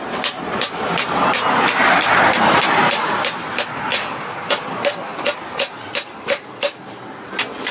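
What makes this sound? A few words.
hammer on anvil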